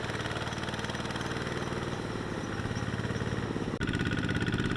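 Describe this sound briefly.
Two-wheel walking tractor's single-cylinder diesel engine chugging with a fast, even beat as it hauls a loaded trailer through deep mud.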